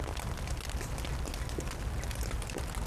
Lithuania, Utena, rain on garbage bags
close-up recording of raindrops on plastic garbage bags
25 November, ~19:00